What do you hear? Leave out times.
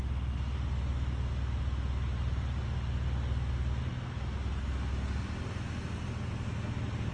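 Diesel engines of heavy earthmoving equipment, a padfoot soil compactor roller and a water truck, running with a steady low hum.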